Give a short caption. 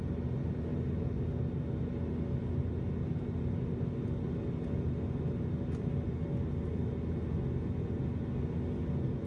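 Steady low drone inside the cabin of a McDonnell Douglas MD-90 in its climb after takeoff: the tail-mounted IAE V2500 turbofans and rushing airflow, with a steady hum running through it.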